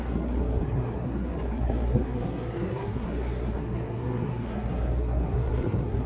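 Boat engine running steadily at low revs, a constant low hum, with wind buffeting the microphone and the sea washing around the hull.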